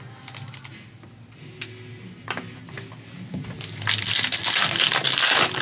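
Foil wrapper of a Panini basketball card pack crinkling loudly as it is torn open by hand, in the last two seconds.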